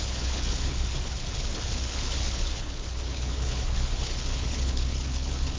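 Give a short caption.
Heavy rain falling hard on the roof and windscreen of a car, heard from inside the cabin, over the steady low rumble of the car driving.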